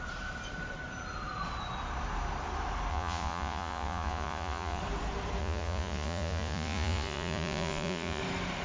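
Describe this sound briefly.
City street traffic noise.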